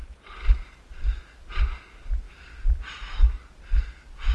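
A person breathing hard in and out while walking, with footsteps thudding about twice a second on dry grass and pine needles.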